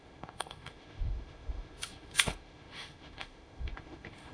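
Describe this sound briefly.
Small sticks of kindling snapping and clicking as they are broken up and fed into a small wood-burning camp stove: irregular sharp cracks.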